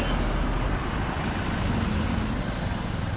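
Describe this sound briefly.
Road traffic passing close by: a bus and a motor scooter going past with engine and tyre noise over a steady traffic hum.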